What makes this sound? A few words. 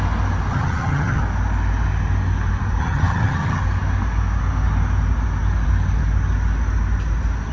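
locomotive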